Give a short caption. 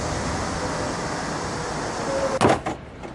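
Steady outdoor background noise.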